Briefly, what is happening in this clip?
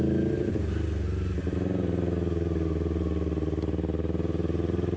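Kawasaki Ninja 250 FI parallel-twin engine and exhaust riding at low speed, the engine pitch rising and falling with the throttle.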